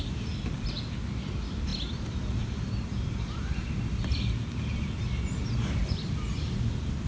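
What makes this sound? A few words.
bird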